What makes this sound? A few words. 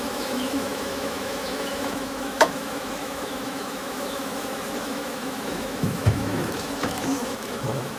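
bees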